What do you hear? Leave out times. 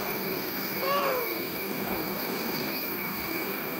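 Insects chirping.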